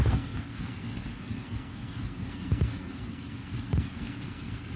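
Marker pen writing on a whiteboard: faint scratching strokes with a couple of light taps, over a low steady room hum.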